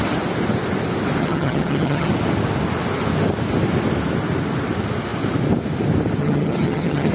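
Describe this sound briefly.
Strong wind buffeting the microphone over rough surf, with waves breaking and washing across a stone breakwater; a steady, dense rush.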